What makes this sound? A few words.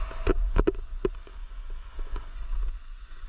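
skis on snow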